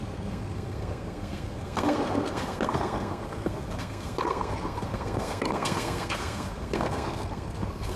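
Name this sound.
tennis rally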